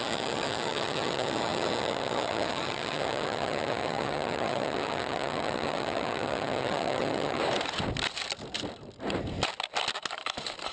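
Onboard sound of a Bixler 3 electric RC plane in flight: a steady rush of motor, propeller and wind. About seven and a half seconds in, a rapid string of cracking, snapping impacts follows as the plane hits a branch and crashes. It then drops to a faint steady hum.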